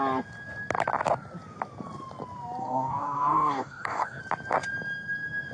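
A man being restrained crying out in distress: two drawn-out wordless yells that waver in pitch, one at the start and one about three seconds in. Between them come loud knocks and rustling of clothing rubbing against the body-worn camera.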